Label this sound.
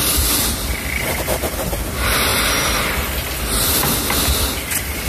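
breathing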